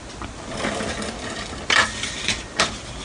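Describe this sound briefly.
Cardstock being handled on a craft desk, with several sharp clicks and taps as a clear plastic storage case with a pink lid is picked up and moved.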